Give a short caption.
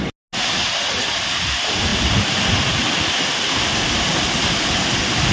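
Waterfall rushing steadily, a constant hiss of falling water plunging into a pool.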